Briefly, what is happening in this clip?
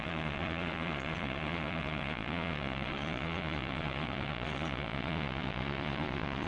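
A large diesel engine idling steadily with an even, unchanging hum.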